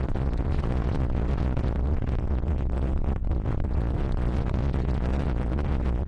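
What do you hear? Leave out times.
Loud, clipping wind buffeting and road rush on the microphone of a camera riding on a moving vehicle, over a low steady drone.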